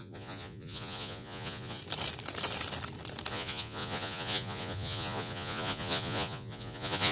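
Thin clear plastic bag crinkling and crackling as its neck is twisted and tied shut by hand, in a rapid run of small crackles.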